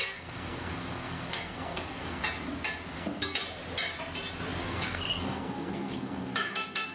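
Metal spatula clanking and scraping on a large flat griddle: a string of sharp, ringing metallic clinks at irregular intervals, three in quick succession near the end, over a steady low hum.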